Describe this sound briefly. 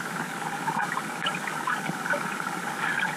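Underwater ambience recorded by a GoPro in its waterproof housing: a steady watery hiss dotted with many small clicks and crackles.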